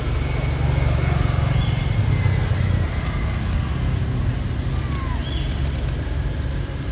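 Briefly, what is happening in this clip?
Outdoor ambience: a steady low rumble with short, high, arched chirping calls scattered through, about half a dozen of them.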